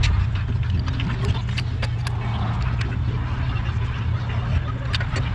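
Scattered light metallic clicks and clinks of hand tools against the diesel engine's camshaft gears and timing chain during assembly, over a steady low rumble.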